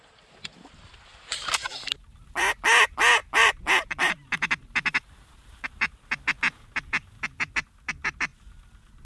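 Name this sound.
duck call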